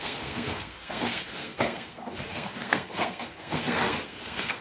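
Thin plastic packing bag rustling and crinkling in irregular handfuls as it is worked off a new air fryer, with a sharp knock just before the end.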